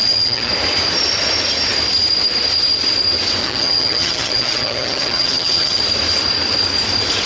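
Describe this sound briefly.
A train moving through the station with a continuous rumble and rattle of wheels over rail joints.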